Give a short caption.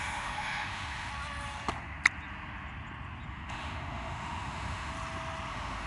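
Mini RC speedboat's small electric motor whining at a high pitch.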